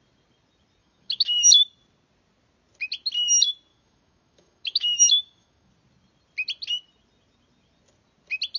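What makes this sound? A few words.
goldfinch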